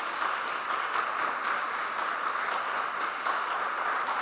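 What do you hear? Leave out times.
Congregation applauding.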